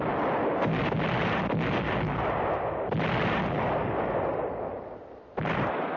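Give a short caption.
Heavy artillery fire: a sudden blast with a long rumbling tail and several further blasts inside it.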